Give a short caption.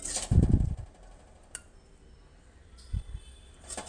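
Steel spatula scraping and knocking in an aluminium kadhai as cooked food is scooped into a glass bowl: four dull thuds.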